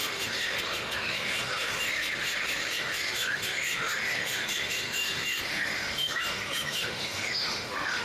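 Many long-tailed macaques squealing at once in a dense, continuous chorus of overlapping high calls, the noise of rival troops squabbling.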